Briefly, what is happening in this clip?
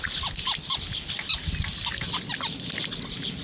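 Water running from an outdoor standpipe tap and splashing into cupped hands and onto the ground, with birds chattering and calling.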